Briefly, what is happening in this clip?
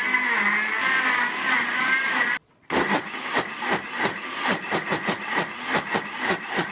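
Electric countertop blender chopping cut raw red chillies with sugar, vinegar and water into chilli sauce.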